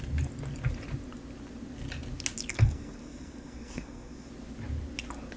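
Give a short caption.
Wooden chopsticks pulling apart a microwave-warmed Choco Pie: soft squishy tearing with a few knocks and short clicks.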